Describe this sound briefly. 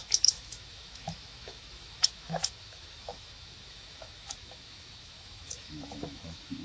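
Thin plastic cup clicking and crackling as a macaque holds it to her mouth and drinks from it.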